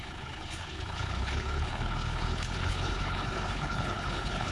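Diesel engine of a Dongfeng logging truck, heavily loaded with acacia logs, running as the truck crawls forward up a muddy slope. It grows louder about a second in, and a steady whine joins about two seconds in.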